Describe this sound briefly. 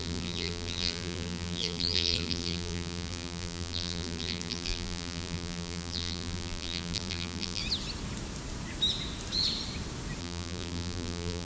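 Birds chirping and calling in short, scattered notes over a steady low background rumble of outdoor ambience.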